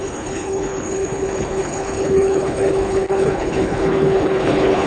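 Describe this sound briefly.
TGV Duplex high-speed train pulling slowly along the platform, with a steady whine over the rolling rumble of the wheels.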